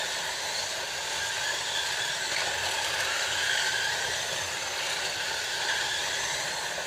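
Scalextric slot cars racing on the track: their small electric motors whine over a hiss from the track, the whine rising and falling in pitch as the cars speed up and slow down. A single click about two and a half seconds in.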